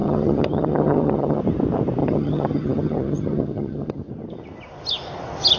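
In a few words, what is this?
bird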